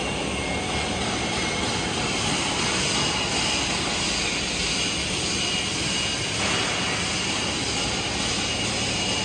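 Steady hiss and hum of a fabrication workshop while a TIG torch runs the final capping pass on a 2-inch stainless steel pipe joint. A faint steady high tone joins about a third of the way in.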